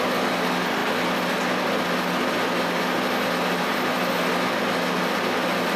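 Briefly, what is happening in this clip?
LG LHD659BL dehumidifier running with its housing off: its fan and compressor give a steady hum with a constant rush of air.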